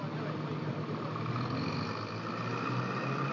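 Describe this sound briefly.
Motor taxis driving past on a cobbled street.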